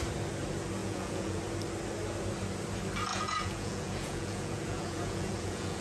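Steady hum of a kitchen extractor hood, with a sharp metal clank right at the start and a brief ringing metal scrape about three seconds in, as a steel plate is worked down the shawarma skewer onto a stack of raw chicken.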